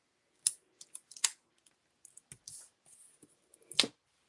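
Scattered light clicks and taps of paper and card stock being handled on a tabletop while foam adhesive dimensionals are stuck onto a die-cut paper tree. The loudest tap comes about three and a half seconds in.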